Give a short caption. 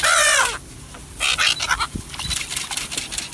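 Gulls calling from a flock flying low over water.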